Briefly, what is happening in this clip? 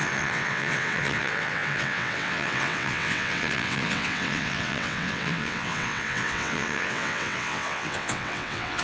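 Model train running on a DC layout: the steady whir of the locomotive's small electric motor and the rumble of wagon wheels on the track.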